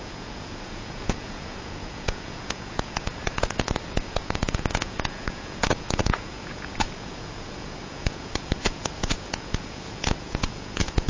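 Static on the FPV goggles' recording: a steady hiss with a faint high whistle, broken by irregular sharp crackles that begin about a second in and come thickest around the middle.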